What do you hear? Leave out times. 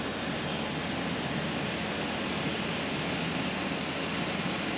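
Boeing 787-8's twin Rolls-Royce Trent 1000 turbofans at taxi power, a steady rushing hiss as the airliner rolls past.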